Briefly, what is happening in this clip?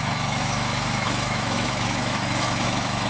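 AX12 micro mini digger's small engine running steadily as the tracked machine drives and works its loading bucket.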